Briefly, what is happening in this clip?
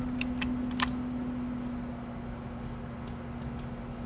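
Computer mouse and keyboard clicks while working in 3D software.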